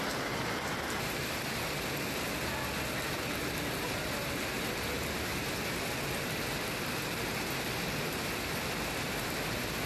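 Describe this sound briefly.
Steady rain falling on wet concrete pavement, an even hiss of spatter.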